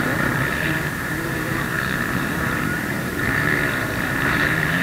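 Off-road motorcycle engines racing across a dirt track, faint with distance, their pitch rising and falling as the riders open and close the throttle, swelling somewhat after the middle.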